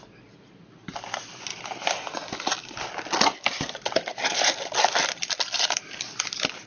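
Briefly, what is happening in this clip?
Foil wrappers of Bowman baseball card packs being torn open and crinkled by hand: a long run of crackly tearing and crinkling sounds with short pauses between them.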